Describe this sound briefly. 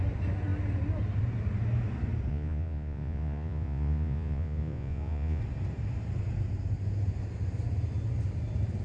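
Steady low rumble of a passenger train coach rolling slowly during shunting, heard from aboard, with a few brief clicks of wheels over rail joints.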